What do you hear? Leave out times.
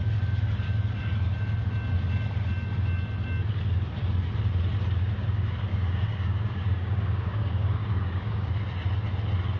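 BNSF freight train's diesel locomotives and cars rumbling past the crossing and slowly fading as they move away.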